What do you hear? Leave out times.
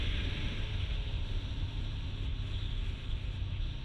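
Motorcycle at road speed.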